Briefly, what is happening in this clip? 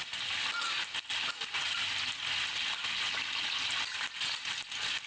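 Whole spices (star anise, cinnamon stick and cloves) sizzling in hot oil in a stainless steel wok, with a metal spatula clinking and scraping against the wok as they are stirred. This is the first stage of the tumis, frying the whole spices until fragrant.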